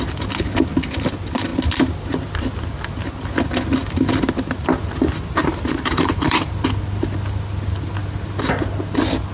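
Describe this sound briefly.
A chinchilla gnawing and chewing nut pieces.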